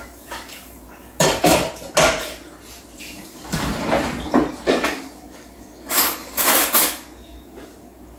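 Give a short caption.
Dishes and cutlery being handled: a string of separate clinks and knocks of a saucepan, ceramic bowls and metal spoons.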